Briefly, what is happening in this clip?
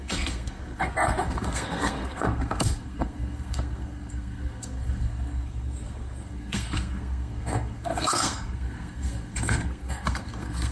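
Light plastic clicks and crinkles as the lid is taken off a round plastic takeaway container and the containers are handled.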